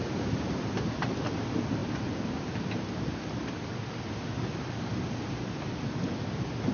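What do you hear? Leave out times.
Steady heavy rain on pavement, with low rumbles of thunder swelling up a few times.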